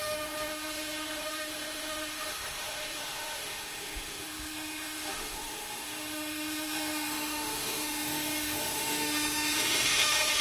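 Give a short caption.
RC scale AH-64 Apache helicopter's electric motor and rotors running with a steady whine whose pitch shifts slightly.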